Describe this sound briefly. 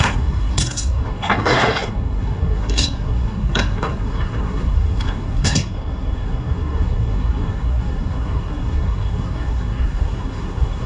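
Scattered metallic clinks and knocks of tools and parts over a low steady rumble.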